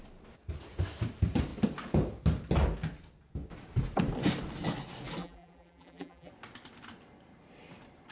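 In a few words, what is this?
computer keyboard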